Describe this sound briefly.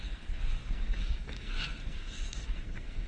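Wind buffeting the microphone during a fast ride down a wet dirt track, a heavy steady rumble.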